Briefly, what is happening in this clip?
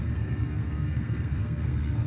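Airliner cabin noise during the climb after takeoff: a steady, loud rumble of the jet engines and airflow, with thin steady whining tones above it.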